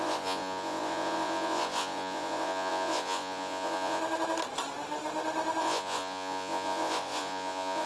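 Dart Zone Spectrum flywheel blaster held revved, its motor whining steadily while darts are fired about every second and a half. There are seven shots, each a sharp click followed by a brief drop in the motor's pitch as the flywheels slow on the dart and spin back up.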